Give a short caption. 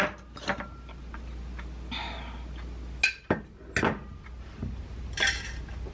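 Making a protein shake by hand: a plastic scoop knocking against a powder tub and a glass.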